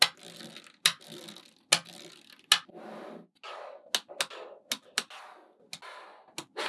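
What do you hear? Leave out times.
Small magnetic balls clicking together in quick runs of sharp snaps as they are set in place, with softer rattling stretches between the runs.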